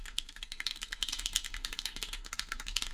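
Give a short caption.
Fast, continuous typing on an acrylic Alice-layout keyboard with an integrated 5 mm acrylic plate, lubed NovelKeys x Kailh Cream linear switches (Krytox 205g0, 72 g springs, switch films) and GMK Striker keycaps. It is a dense stream of key strikes.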